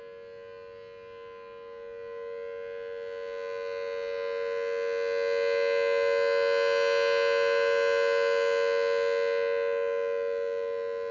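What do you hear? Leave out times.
Federal Signal Thunderbolt 1003A outdoor warning siren sounding a steady alert tone for a tornado drill.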